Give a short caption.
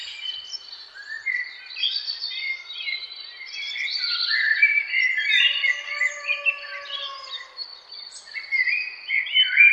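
Many birds chirping and twittering.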